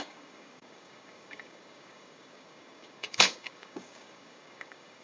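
A single sharp click about three seconds in, with a few faint ticks before and after it, over low hiss.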